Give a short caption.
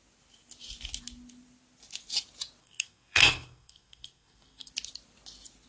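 Small pink plastic doll-furniture pieces snapped off their plastic sprue by hand: about six sharp plastic snaps spread out between quieter handling clicks and rustling.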